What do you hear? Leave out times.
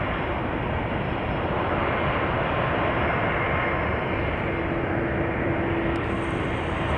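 Boeing 787-8 jet engines running at taxi power, a steady rumbling hiss.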